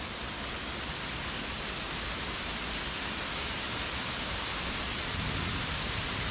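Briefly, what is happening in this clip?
Waterfall cascading down rock slabs, a loud, steady rush of white water.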